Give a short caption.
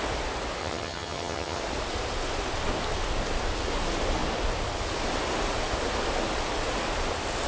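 Sea surf washing onto a beach.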